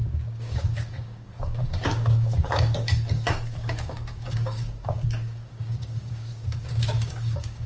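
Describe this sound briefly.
Metal parts and hand tools clinking and clicking irregularly as they are handled in a car engine bay while a thermostat housing is put back together, over a steady low hum.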